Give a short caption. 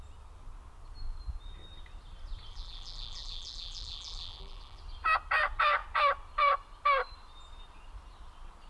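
Wild turkey jakes gobbling.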